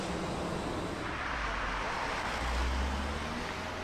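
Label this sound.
aircraft engine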